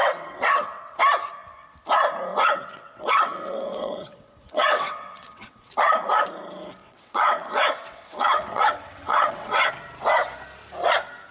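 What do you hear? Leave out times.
A schnauzer barking.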